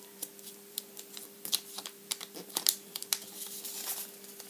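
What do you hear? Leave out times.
Origami paper being folded and creased by hand: irregular crinkling, rustling and sharp crackles as the paper is bent and pressed flat, over a faint steady hum.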